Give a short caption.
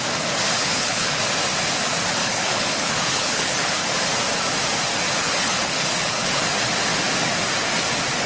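Water released from a dam spillway pouring down the concrete chute as white water, a steady rushing noise.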